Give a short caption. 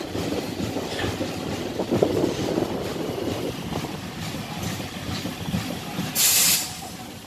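Electric local (EMU) train running past close by, its wheels clattering over the rail joints in a steady rumble.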